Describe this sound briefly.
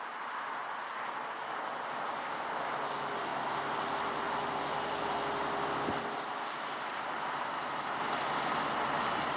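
John Deere 7R 330 tractor's six-cylinder diesel engine working steadily under load, pulling a Kverneland plough through the ground.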